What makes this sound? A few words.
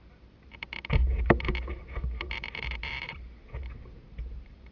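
wind noise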